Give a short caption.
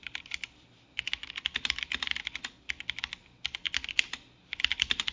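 Typing test on a compact mechanical keyboard with pudding keycaps.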